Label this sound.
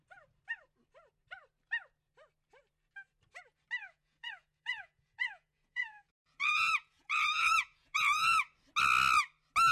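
warthog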